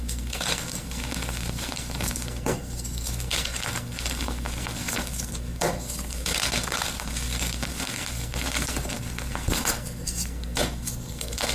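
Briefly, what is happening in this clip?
Dyed NEXO gym chalk blocks being crumbled and crushed: irregular sharp crunches and crackles, some single loud snaps and some quick clusters of small cracks.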